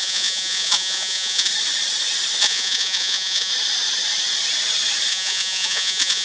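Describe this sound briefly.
Steady, high-pitched insect chorus: a continuous shrill hiss with no breaks.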